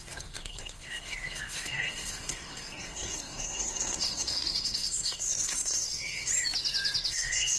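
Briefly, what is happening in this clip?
Songbird singing.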